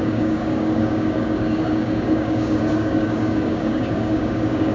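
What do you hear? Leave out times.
Steady low electrical hum in a quiet room, with a few faint soft rustles.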